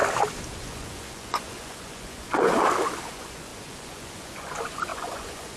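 A hooked small tararira (trahira) thrashing and splashing at the water's surface as it is reeled in. The splashing comes in bursts about every two seconds, the last ones weaker, with a single sharp click between the first two.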